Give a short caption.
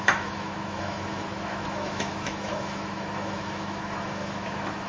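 Steel collet block clinking and knocking against a milling-machine vise as it is flipped over and reseated, with chips being brushed off the vise.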